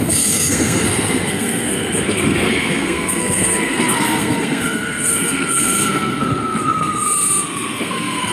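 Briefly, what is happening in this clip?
R179 subway train pulling into the station: the rumble of wheels on rail builds, with brief high squeals.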